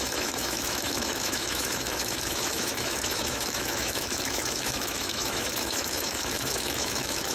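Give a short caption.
Chicken wings cooking in a glaze, sizzling and bubbling steadily with fine crackles.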